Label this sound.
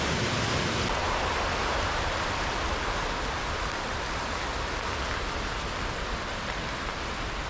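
stream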